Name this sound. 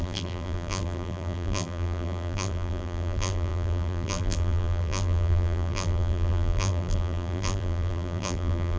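ticking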